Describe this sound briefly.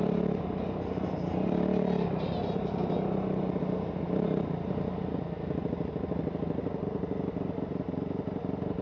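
Motocross bike engine running steadily at low revs as the bike is ridden slowly, its pitch shifting slightly with the throttle.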